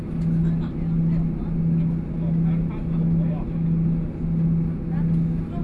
from Ruiyuan Station to Luye Station, the sound of message broadcasting, Train noise, Binaural recordings, Zoom H4n+ Soundman OKM II
Luye Township, Taitung County, Taiwan, 15 January